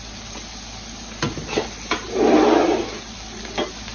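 Chicken curry sizzling faintly in a hot frying pan just after the burner is switched off, with a few clicks of a utensil against the pan and a short stirring scrape about halfway through.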